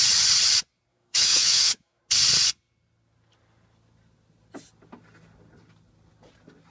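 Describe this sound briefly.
Compressed-air blow gun blowing out the diesel fuel line between the electric lift pump and the sediment bowl, spraying diesel out of the line.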